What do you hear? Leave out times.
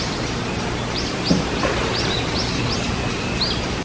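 Small birds chirping in short, high calls over a steady outdoor hiss.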